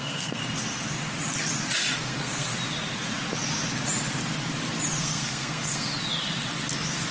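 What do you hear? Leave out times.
Outdoor ambience with dry leaves crackling as long-tailed macaques scramble over the stones.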